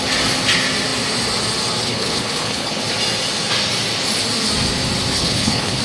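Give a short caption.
Welding robot's arc hissing and crackling steadily over a low machine hum.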